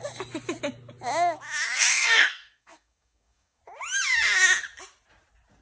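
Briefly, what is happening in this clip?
An infant of about three months cooing and babbling in short pitched sounds.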